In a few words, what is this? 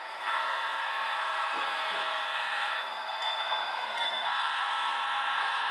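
model train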